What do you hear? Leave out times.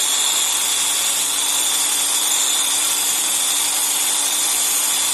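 Electric drill spinning a wire brush disc against the steel head of a masonry hammer, scrubbing off hardened dirt.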